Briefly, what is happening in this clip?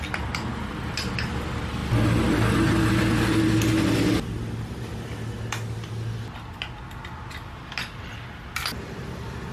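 Metal clinks and light knocks of Vitara pistons, steel wrist pins and Speed Factory connecting rods being handled and fitted together by hand, as scattered sharp clicks.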